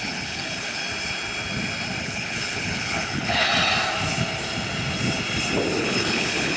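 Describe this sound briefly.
W-class 4-8-2 steam locomotive W934 running slowly past at close range, steam and running gear growing louder as it approaches.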